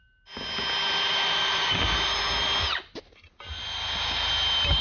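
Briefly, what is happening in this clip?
Electric drill boring holes into the plastic top of a Solo Skiff's centre hatch through the swivel-seat mount base, in several runs of a steady whine.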